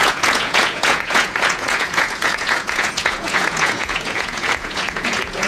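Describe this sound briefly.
Sustained applause from a group of people clapping by hand, many quick overlapping claps.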